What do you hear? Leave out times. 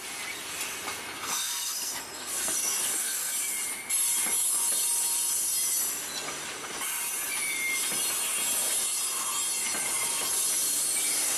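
Loaded scrap gondola cars of a heavy freight train rolling past on the rails, steel wheels squealing with steady high-pitched tones over continuous rumbling and rattling.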